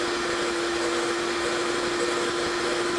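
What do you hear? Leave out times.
Surface grinder.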